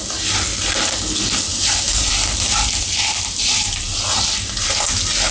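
Spices, chillies, curry leaves and coriander sizzling in hot oil in a nonstick wok, stirred with a silicone spatula that scrapes across the pan in uneven strokes. This is a tadka roasting on low heat to drive the moisture out of the chillies and coriander.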